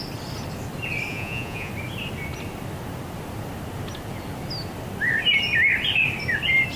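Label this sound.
bird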